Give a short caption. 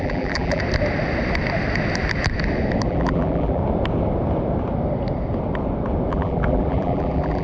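Steady, loud rush of muddy floodwater pouring over a low weir and churning in the pool below.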